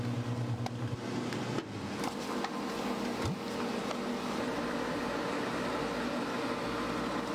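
Steady electric machine hum of running kitchen equipment, with a few light clicks and knocks; the deepest hum drops away about two seconds in.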